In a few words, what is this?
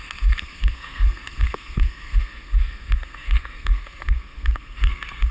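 footsteps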